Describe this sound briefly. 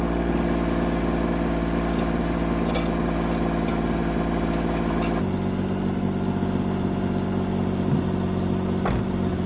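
Suzuki kei mini truck's small engine idling steadily, with scattered light clicks from handling the strap and wire.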